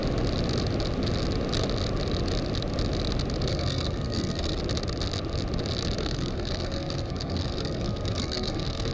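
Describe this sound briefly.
Wind rushing over the microphone of a camera on a bicycle speeding downhill, with tyre and road noise underneath.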